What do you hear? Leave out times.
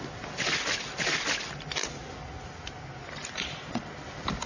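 A cloth rubbing over a leather shoe in stretches of brushing strokes, broken by scattered sharp knocks and clicks as the shoe and polishing things are handled on a wooden table.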